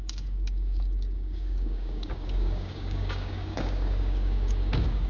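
A car's steady low rumble, with several sharp clicks and a light metallic jangle as the camera is carried about.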